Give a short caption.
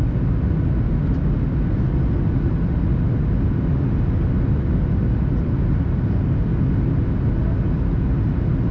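Boeing 737-800 cabin on final approach: a steady low rumble of engines and airflow with faint steady whining tones.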